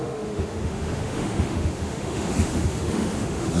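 A steady rushing wash of ocean waves and wind, with no separate events standing out.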